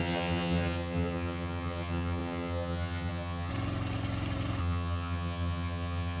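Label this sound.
truck engine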